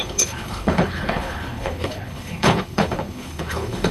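Parts of a DSLR shoulder rig being handled and set down on a desk: a few sharp knocks and clicks, the loudest about two and a half seconds in.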